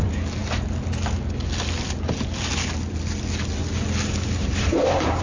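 Cardboard TV carton and polystyrene foam packing being handled during unboxing: two sharp knocks, then a louder crackling, crinkling rustle just after four and a half seconds in, over a steady low background hum.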